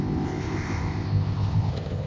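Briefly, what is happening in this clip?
GT40 replica race cars' engines under hard acceleration, the note climbing again and again as they rev up through the gears.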